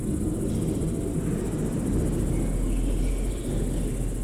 'ilmapall' is an odd over sized fiberglass dome that ended up on a farm in the Estonian countryside. This recording was made with the vocal group 'Vaikuse Koosolek' who improvise with the space one summer evening while taking a break from a recording session.
Vastseliina, Estonia, 12 August 2009